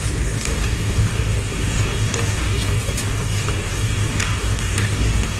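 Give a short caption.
Light, irregular crackles and clicks of shell being peeled by hand off boiled duck eggs, with a steady low rumble underneath.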